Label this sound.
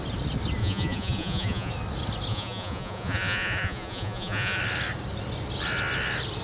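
crow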